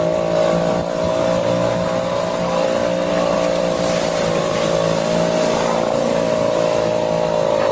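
Small Tohatsu outboard motor running at a steady speed, pushing an inflatable boat along, its pitch holding level throughout.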